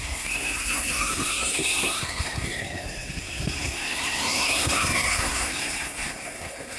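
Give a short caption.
Electric motor of a Redcat Volcano EPX RC monster truck whining as the truck is driven over grass, its pitch wavering up and down with the throttle.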